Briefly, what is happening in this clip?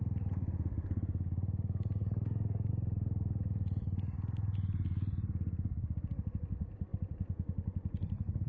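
Motorcycle engine running while the bike is ridden at a steady pace on a wet road.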